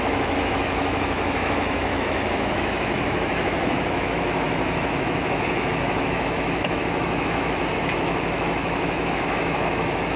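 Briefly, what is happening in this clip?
Meatball-forming machine running: its motor drives the gear-turned auger that pushes meatball dough out of the hopper nozzle, making a loud, steady mechanical whir.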